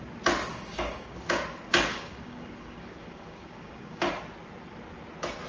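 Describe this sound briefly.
Dishes and kitchen utensils knocked and set down on a kitchen counter: about seven separate clacks at irregular spacing.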